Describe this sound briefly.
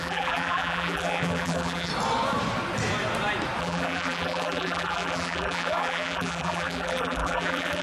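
Indoor volleyball game: players' voices calling out and the short sharp smacks of the ball being hit, echoing in a large gym.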